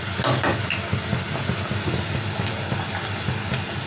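Besan pakoras frying in hot oil with a steady faint sizzle. A spoon knocks against the pan three times in quick succession within the first second as they are stirred.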